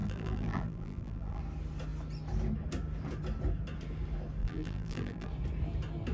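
Pipe inspection camera cable being fed by hand into a kitchen drain: scattered light clicks and rubbing over a steady low hum.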